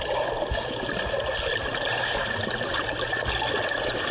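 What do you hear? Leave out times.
Swimming pool water heard from a camera underwater: a muffled, steady rush and bubbling of water with a steady high tone, broken by a few dull knocks as swimmers move through the water.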